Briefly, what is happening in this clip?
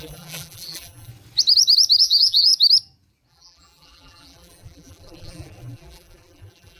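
Female mantenan gunung (a minivet) calling.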